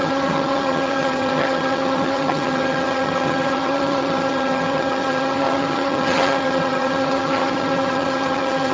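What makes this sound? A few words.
incubator fan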